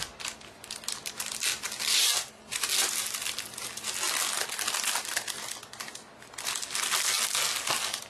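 Clear plastic bag crinkling and crackling in repeated bursts as it is pulled off a metal graphics-card waterblock, loudest about one and a half seconds in. A couple of low thumps come as the block is handled, one at the start and one near the end.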